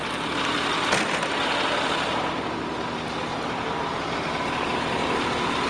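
Caterpillar diesel engine of a 2003 Sterling Acterra 8500 truck idling steadily, with a faint steady whine over it and one sharp tap about a second in.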